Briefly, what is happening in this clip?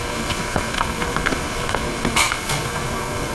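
Jacob's ladder high-voltage rig arcing through a small Christmas light bulb: a steady electrical hum and hiss, broken by sharp ticks and clicks.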